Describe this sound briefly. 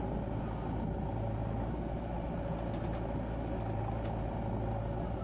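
Heavy diesel engine idling steadily, a low, even hum that holds the same pitch throughout.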